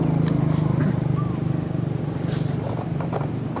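A low engine hum fades away over the first second or two. Light scattered clicks and rustles of dry leaves follow as macaque infants move and forage on the ground, with one short high chirp about one and a half seconds in.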